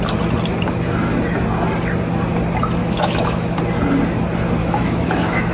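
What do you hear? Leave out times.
Red chile sauce stirred in a saucepan, scooped up with a ladle and poured back in: soft pouring and dripping with a few faint clicks of the ladle, over a steady low hum.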